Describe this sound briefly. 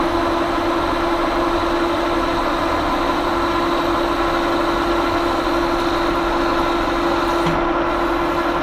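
Monarch engine lathe running under power while a CNMG carbide insert takes a finishing pass on a 1018 cold-rolled steel shaft: a steady machine hum with a constant whine.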